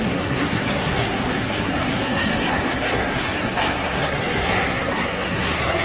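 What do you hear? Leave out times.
Freight train of loaded fuel tank wagons rolling past, its wheels clattering steadily over the rail joints.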